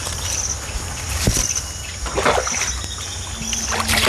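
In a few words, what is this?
pouring water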